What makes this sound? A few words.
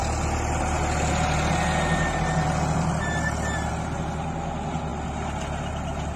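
tractor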